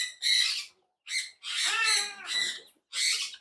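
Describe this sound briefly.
Parrots squawking in a rapid series of short, harsh calls.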